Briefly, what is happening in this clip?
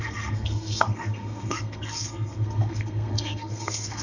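Metal spoon stirring thick batter in a stainless steel bowl, scraping and clinking against the sides in irregular strokes.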